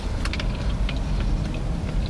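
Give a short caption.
A few sharp little clicks and crunches of a hard candy being chewed, over a steady low rumble inside a car.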